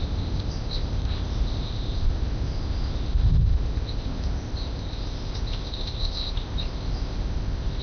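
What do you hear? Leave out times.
Birds chirping and singing in the background, short high notes and phrases scattered throughout, over a low steady rumble of outdoor noise.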